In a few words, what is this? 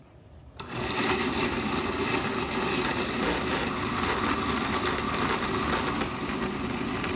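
blender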